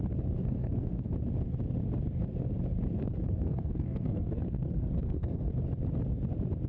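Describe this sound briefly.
Indian V-twin cruiser motorcycle running steadily at highway speed, its engine rumble mixed with wind rushing over the microphone.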